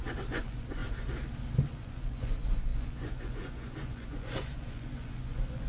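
Graphite pencil sketching on paper: short, scattered scratching strokes over a low steady rumble.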